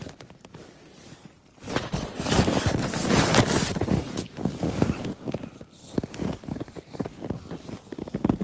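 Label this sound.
fabric rustling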